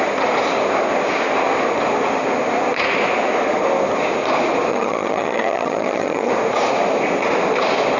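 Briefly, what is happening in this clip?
Steady murmur of a sports-hall crowd with scattered sharp slaps and thuds of bare-knuckle punches and kicks landing in a full-contact Kyokushin karate bout.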